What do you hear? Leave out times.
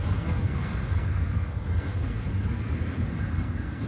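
Double-stack intermodal well cars of a slow freight train rolling past, wheels clattering over rail joints and crossing trackwork over a steady low rumble. A level-crossing bell rings steadily with it.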